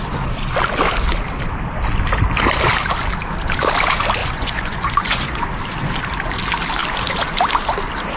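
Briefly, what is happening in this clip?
A hooked rohu splashing and thrashing at the surface near the bank, with water sloshing as a landing net is pushed through the shallow, weedy water.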